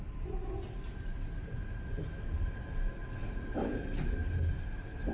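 Chiba Urban Monorail suspended car running along its track, heard from inside the front of the car: a steady low rumble with two faint steady high tones and occasional knocks and rattles, the strongest about three seconds in.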